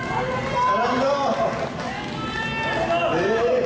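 Voices of several people overlapping, talking or calling without clear words.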